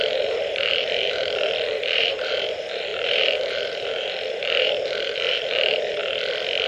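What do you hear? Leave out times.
Dense chorus of many frogs calling after rain: a steady low drone with rapid, overlapping higher croaks pulsing on top.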